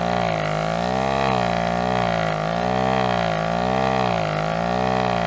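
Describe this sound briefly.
Small two-stroke engine running on hydrogen gas, its speed surging up and down unevenly.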